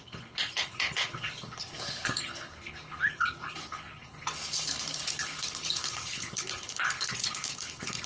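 A spoon tapping and scraping ghee out of a small bowl into a kadai, with scattered clicks. From about four seconds in, a faint steady hiss as the ghee starts to melt and sizzle in the hot pan, with one sharp click near the end.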